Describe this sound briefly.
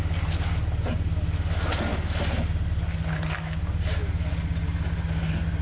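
Jeep Wrangler TJ's 4.0-litre inline-six running steadily at low revs while crawling over rock and mud, with several knocks and crunches of tyres and underbody against rock.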